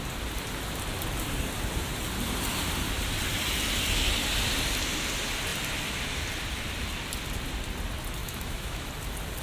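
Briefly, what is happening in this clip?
Steady rain falling on an umbrella and wet pavement.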